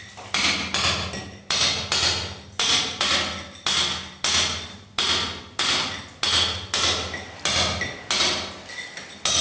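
Steady hammer blows on the broken plaster and masonry around an exposed CPVC pipe, about two a second. Each blow is sharp and rings briefly.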